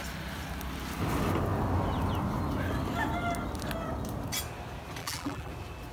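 A rooster crowing once, starting about one and a half seconds in and lasting about three seconds. Two sharp knocks follow near the end.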